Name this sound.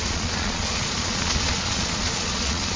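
noise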